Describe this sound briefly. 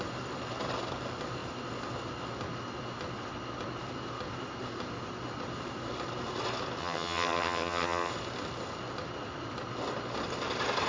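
Metal lathe running while a very fine finishing cut is taken, the cutting tool scraping on the turning metal.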